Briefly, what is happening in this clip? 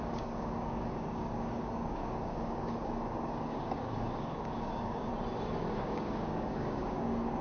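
Steady rumble and low hum inside a moving aerial tram cabin.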